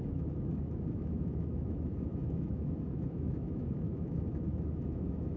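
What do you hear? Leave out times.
Steady, loud jet engine noise and airflow of an Airbus A320 climbing out just after takeoff, heard inside the cabin at a window seat over the wing.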